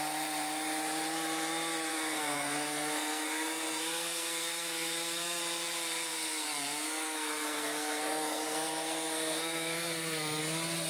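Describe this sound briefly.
Stihl chainsaw running at high revs, cutting through dry oak logs into firewood rounds.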